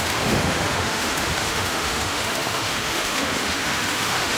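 Steady rain falling on a wet paved street and drumming on an umbrella overhead, an even hiss with no pauses.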